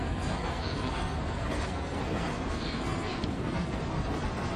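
Empty coal hopper cars of a passing freight train rolling by on the rails: a steady rumble with repeated clicks and knocks from the wheels.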